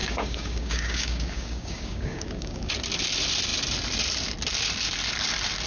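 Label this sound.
pouring kibble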